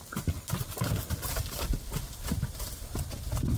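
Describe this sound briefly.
Hooves of a Fjordlinger horse and a donkey pounding dry dirt as they chase each other at play.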